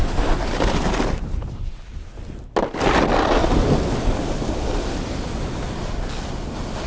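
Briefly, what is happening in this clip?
Snowboard sliding and carving on packed snow: a steady scraping hiss mixed with wind on the microphone.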